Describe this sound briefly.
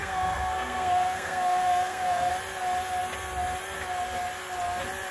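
Electric motor of an older Velux roller blind, powered by four D batteries, running with a steady whine as it rolls the blind up.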